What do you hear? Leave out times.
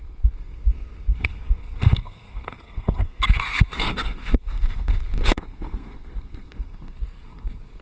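Close handling noise from an action camera in its housing.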